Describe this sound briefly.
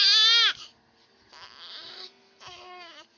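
Infant crying.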